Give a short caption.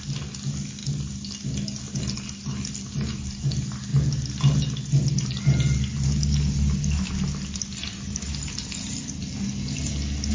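Hot oil sizzling as chicken pakoras deep-fry in a small iron kadai, with light clicks and scrapes of a metal slotted spoon and tongs turning them.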